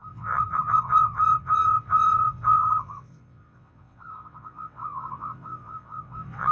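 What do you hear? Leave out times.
Zebra dove (Indonesian local perkutut) cooing in long runs of quick staccato notes.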